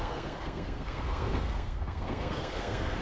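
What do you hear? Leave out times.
Wind rushing over the camera microphone as a skier descends, with skis sliding and carving on snow.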